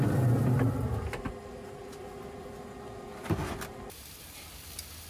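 A steady mechanical hum that cuts off about one and a half seconds in, then a single sharp knock about three and a half seconds in as the lid of a pellet grill is shut.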